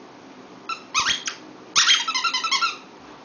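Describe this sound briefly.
Squeaker in a plush dog toy squeezed again and again, giving four bursts of quick high squeaks.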